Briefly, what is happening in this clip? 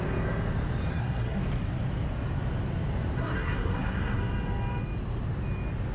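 Dense motorbike and car traffic, engines running with a steady low rumble.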